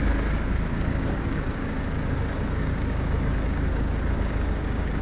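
Engine of a truck-mounted aerial work platform running steadily, with a steady low hum; a higher steady tone fades out about half a second in.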